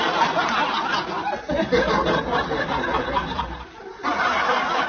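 A group of young people laughing and chattering loudly, cut off briefly about four seconds in before more laughing voices.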